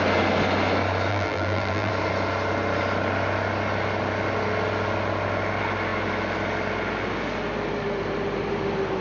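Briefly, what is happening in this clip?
Large diesel tractor engines working as they push and pack corn silage, their pitch rising and falling as they load up and ease off.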